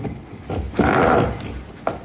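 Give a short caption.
A few separate scrapes of a plastic field box being handled.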